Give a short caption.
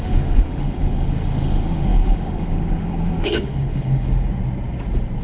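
Steady engine and road rumble inside the cabin of a moving Toyota Innova.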